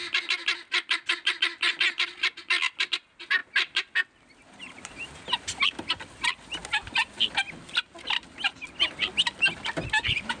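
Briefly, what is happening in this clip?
Flock of domestic helmeted guineafowl calling.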